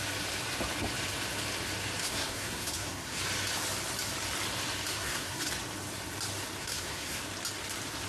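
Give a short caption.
Pork strips, bell pepper and onion sizzling in a hot wok while a metal ladle stirs and scrapes them, with scattered clinks of metal on the wok.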